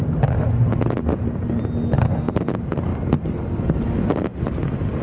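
Fireworks display: repeated bangs and crackling of bursting shells over a steady low rumble, with a short thin whistle or two.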